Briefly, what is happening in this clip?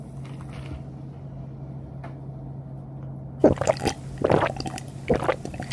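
Canned chūhai poured over ice into a paper cup, fizzing.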